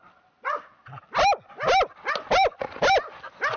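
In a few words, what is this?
dog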